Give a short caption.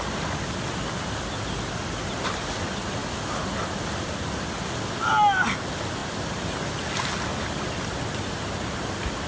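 Steady rush of river water.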